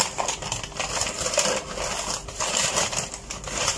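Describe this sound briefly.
Newspaper wrapping being unfolded and crumpled by hand, a continuous irregular crinkling and rustling of paper.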